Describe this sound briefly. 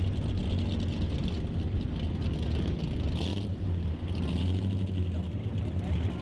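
A car engine idling steadily close by, a low even hum, with people talking around it.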